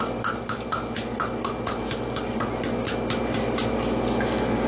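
Seasoning shaker shaken over a raw steak: a quick run of light clicks, about four a second, that fades out after about three and a half seconds, over a steady low hum.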